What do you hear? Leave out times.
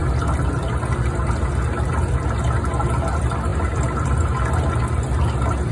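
Steady rush of water circulating through the compost water heater's tank and pipes, driven by its pump, with a low hum underneath and no change throughout.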